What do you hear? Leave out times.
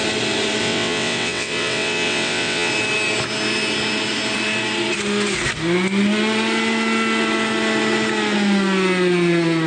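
Breville Juice Fountain Elite centrifugal juicer, a two-speed 1000-watt machine, running at high speed with a steady motor whine as hard produce such as beets and apples is pushed through the feed tube onto the spinning blade.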